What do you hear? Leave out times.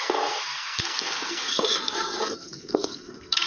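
Chicken pieces frying in masala in an aluminium pot, sizzling steadily.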